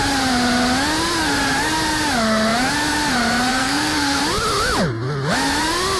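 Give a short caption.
FPV quadcopter's motors and propellers whining loudly right at the onboard camera, the pitch constantly rising and falling with the throttle over a rush of air.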